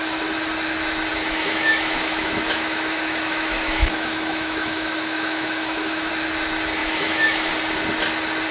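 Shop vacuum running with a steady whooshing drone and a steady hum underneath, with a few faint ticks.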